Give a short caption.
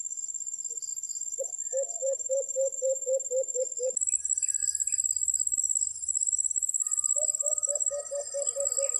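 White-eared brown dove calling.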